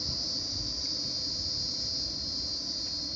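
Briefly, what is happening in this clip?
Truck-mounted borewell drilling rig's engine running steadily as a low rumble, under a continuous high-pitched insect drone.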